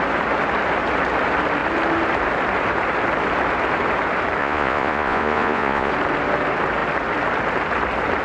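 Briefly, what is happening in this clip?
Theatre audience applauding steadily, a dense sustained clapping.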